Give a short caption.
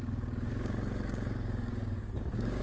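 Yamaha Kodiak 450 ATV's single-cylinder engine idling steadily at an even pitch.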